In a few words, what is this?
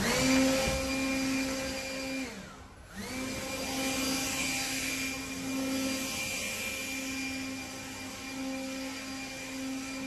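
electric motor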